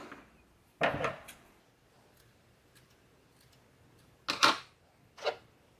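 Four short handling sounds on a tabletop: the plastic bearing block and tools being set down and picked up, and scissors snipping a cotton swab to trim it. The loudest comes a little past halfway.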